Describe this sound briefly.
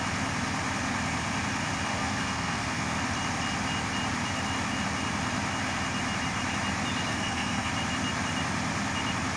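Heavy road-works machinery running steadily, a constant diesel engine drone. A high-pitched beeping comes and goes over it.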